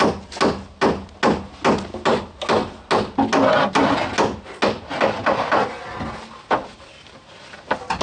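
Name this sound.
wood strikes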